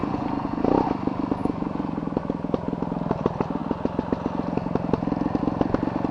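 Trials motorcycle engine running steadily at low speed with a rapid, even beat of firing pulses as the bike is ridden along a dirt trail.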